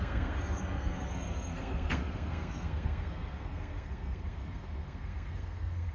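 Outdoor ambience by the water: a steady low rumble with no distinct source, with a single sharp click about one and a half seconds in.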